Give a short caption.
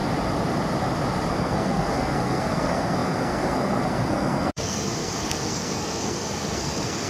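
Fast river rapids rushing over rocks.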